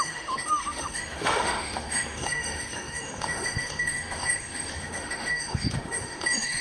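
Mules in the street: bells ringing steadily, hooves clip-clopping, and a whinny near the end.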